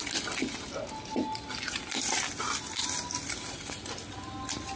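Bonsai pruning shears snipping shoots off a ficus tree: about seven short, sharp snips at irregular intervals, with leaves rustling as the branches are handled.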